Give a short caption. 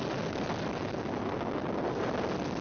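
Vehicle driving a muddy dirt road.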